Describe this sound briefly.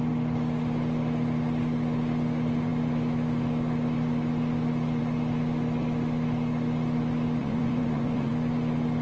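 Microwave oven running: a steady, unchanging hum.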